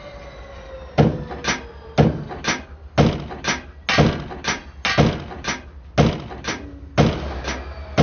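A steady beat of heavy thunks, about two a second, with every other stroke louder, starting about half a second in. It works as a rhythm for the engines to push the machine to.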